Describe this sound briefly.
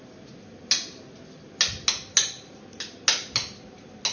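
Tofu being mashed with a utensil in a plastic bowl.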